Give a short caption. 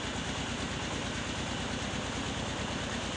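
Truck-mounted mobile rice mill running, its engine and milling machinery making a steady, unbroken drone with a fast low pulse.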